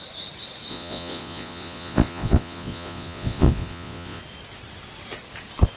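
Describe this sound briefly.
Birds chirping in a steady run of rapid high notes, with a scatter of sharp clicks and knocks.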